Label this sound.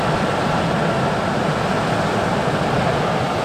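combine harvester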